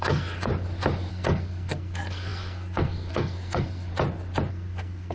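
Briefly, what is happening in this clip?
Chef's knife chopping fresh cilantro on a cutting board.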